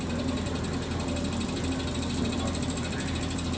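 Steady machine hum of a thermal protective performance (TPP) test apparatus running under its lab hood during the heat exposure of a turnout-gear composite.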